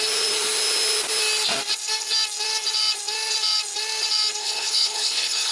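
Router spindle of a Genmitsu 3020-Pro Ultra CNC running with a steady whine while its end mill cuts into an aluminum plate. Irregular sharp ticks from the cut come and go through the middle of it.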